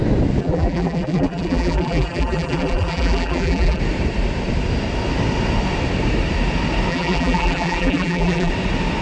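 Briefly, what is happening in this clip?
Fuxing CR400AF-family high-speed electric multiple unit passing close by: a steady, loud rolling rumble of wheels on rail with a faint high whine over it.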